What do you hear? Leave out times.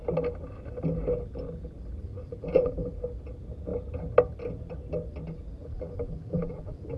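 Zebra dove (perkutut) cooing in loud, rhythmic bouts of rapid staccato notes.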